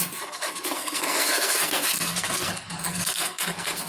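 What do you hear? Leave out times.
Close, irregular hand-work noises on foam and balsa model parts: scratching, small clicks and crinkling, with a faint steady hum underneath.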